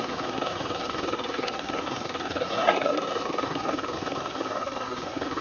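Small boat's outboard motor running steadily under way, a constant even drone. A brief sharp sound stands out about two and a half seconds in.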